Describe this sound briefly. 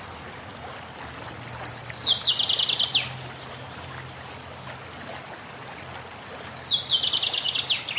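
Birdsong over a steady hiss of running water.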